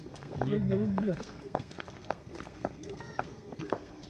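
Footsteps on a paved walkway, heard as a string of short sharp steps, with a person's voice speaking briefly about a second in and again just past three seconds.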